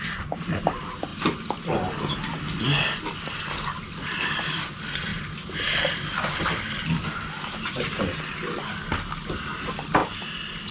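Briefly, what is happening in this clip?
White Shiba Inu eating wild boar meat from a stainless steel bowl: irregular chewing with many small clicks against the metal.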